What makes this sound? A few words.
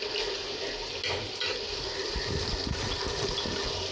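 spoon stirring pot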